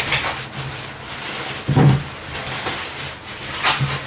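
Hands working at a kitchen counter: intermittent rubbing and rustling, with a single soft thump about two seconds in, over a faint low steady hum.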